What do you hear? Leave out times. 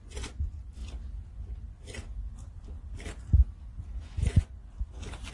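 Pancake tortoises biting and tearing crisp bok choy leaves and stalks, giving irregular wet crunching and snapping bites. There are a few louder knocks among them.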